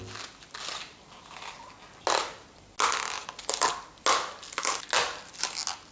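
Savoy cabbage leaves snapping as they are pulled off the head by hand: a run of sharp, crisp cracks starting about two seconds in.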